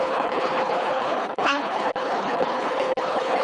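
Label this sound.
road noise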